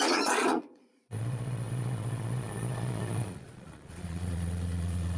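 A cordless drill runs for about a second and a half, its whine rising and falling in pitch. Then the 1985 GMC Sierra's engine idles steadily, heard from behind the truck near the exhaust, with a brief dip a little past halfway.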